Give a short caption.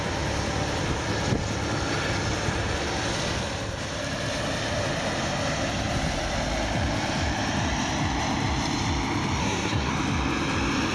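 Claas Lexion combine harvester working in rapeseed: a loud, steady drone of the diesel engine and threshing machinery.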